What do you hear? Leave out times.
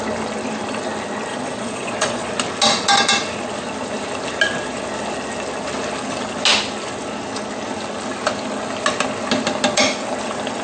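Chicken sauce simmering in a pot, a steady bubbling sizzle as it reduces toward a thick sauce. A metal spoon scrapes and clinks against the pot now and then, with a few sharp knocks spread through, as chicken pieces are lifted out.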